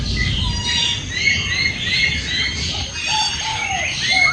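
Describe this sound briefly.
Several birds calling at once.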